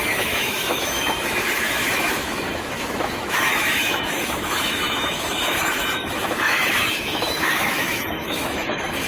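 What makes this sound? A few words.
train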